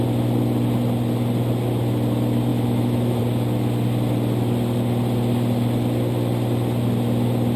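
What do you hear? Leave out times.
Cirrus SR22's six-cylinder piston engine and propeller at cruise power of about 2,400 rpm, heard inside the cabin as a loud, unbroken low drone.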